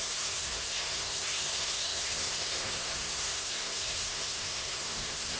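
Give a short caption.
Onions and peppers sizzling in oil in a nonstick wok, stirred with a silicone spatula that now and then knocks against the pan.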